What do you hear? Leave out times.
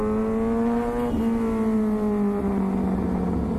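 Kawasaki Ninja 1000's inline-four engine under way, its note climbing as the bike accelerates.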